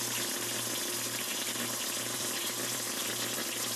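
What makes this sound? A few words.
radio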